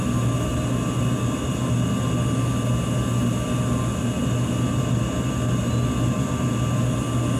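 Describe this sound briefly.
Steady low hum of running dental-clinic equipment, with faint steady high tones above it.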